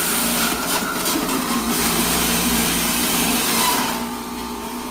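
Jack LaLanne electric juicer running loud, its motor under load as produce is pushed down the chute and shredded. About four seconds in the grinding eases and the motor runs on more quietly.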